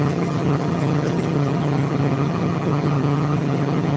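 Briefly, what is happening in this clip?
Loud, steady electrical hum that does not change, with a few faint taps now and then.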